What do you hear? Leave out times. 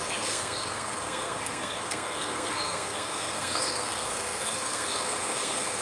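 Chicken and potato curry sizzling in a pressure cooker pot.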